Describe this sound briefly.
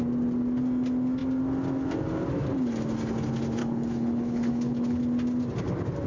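Race car's engine heard from inside the caged cabin, running hard under load.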